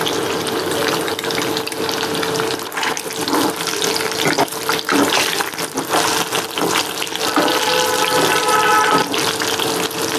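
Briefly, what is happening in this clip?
Whole boiled eggs sizzling and crackling in hot oil in a kadai, with occasional scrapes of a metal slotted spatula turning them.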